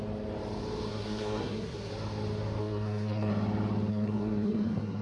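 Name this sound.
engine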